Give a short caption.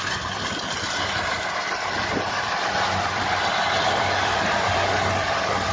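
Rice combine harvester working at close range: a steady engine hum under a dense, even whir of machinery.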